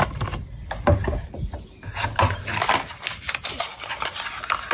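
Small cardboard product boxes being handled and opened: scraping and sliding of card with light rustling, and a couple of sharp clicks, one about halfway and a louder one near the end.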